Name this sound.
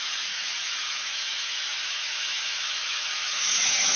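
angle grinder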